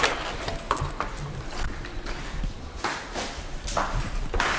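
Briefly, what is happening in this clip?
A white PVC door being opened, its handle and frame clicking.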